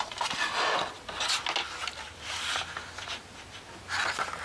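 A sheet of paper rustling and scraping as it is handled and lined up on a sliding paper trimmer, in several short bursts, with a sharp click near the end.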